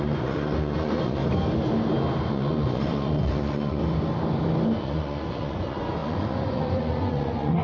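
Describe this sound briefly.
Inside a moving city bus.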